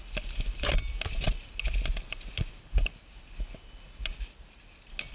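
Mountain bike rattling over a rough dirt trail: irregular clicks and knocks over a low rumble, the loudest a sharp knock about a second in.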